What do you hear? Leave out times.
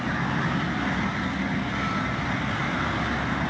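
A semi-trailer truck and other vehicles roll slowly through a toll lane close by, with a steady low engine rumble.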